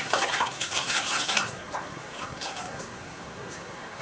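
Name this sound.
water splashing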